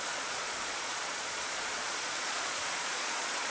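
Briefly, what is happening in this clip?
Rain falling steadily: an even, unbroken hiss of drops.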